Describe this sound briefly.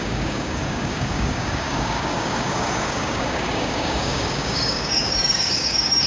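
Suburban electric commuter train rolling slowly into the platform with a steady rumble.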